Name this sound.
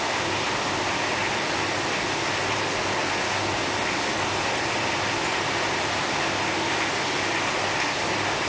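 rushing noise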